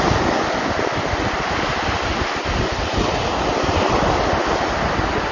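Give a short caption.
Sea surf breaking and washing up a sandy beach, swelling and ebbing, with wind gusting across the microphone.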